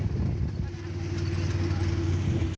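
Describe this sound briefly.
A passenger vehicle's engine drones steadily as it drives, heard from inside the crowded open-sided cabin.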